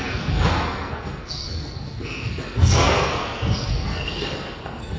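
Squash rally: a ball struck hard right at the start and again about three seconds in, with players' shoes squeaking on the court floor in between.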